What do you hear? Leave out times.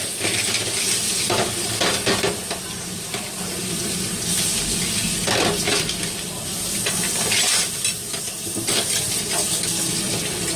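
Kitchen tap running into a stainless steel sink while dishes and chopsticks are rinsed under the stream, with several sharp clatters of utensils and dishes knocking together.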